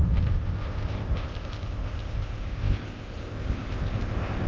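Wind buffeting the microphone of a camera on a moving bicycle: a loud, steady low rumble with a few scattered clicks.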